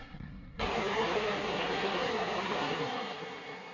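A short low rumble, then from under a second in the steady rushing hiss of an automatic car wash's water spray or drying blowers, fading out toward the end.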